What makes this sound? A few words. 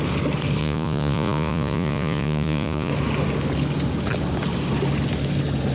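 ambient noise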